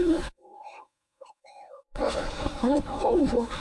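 Low, muffled talking, broken by about a second and a half of dead silence where the sound cuts out completely; a single sharp click near the end.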